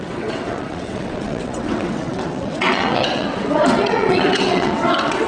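Chatter of many voices echoing in a large hall, with scattered light clinks and knocks. The voices get louder about two and a half seconds in.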